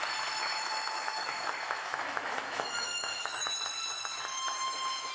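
Several shrill, whistle-like tones held together over one another, with a quick run of sharp claps or clicks about one and a half to two and a half seconds in.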